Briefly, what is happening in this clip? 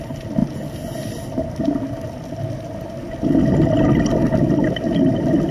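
Underwater sound of a scuba diver breathing through a regulator.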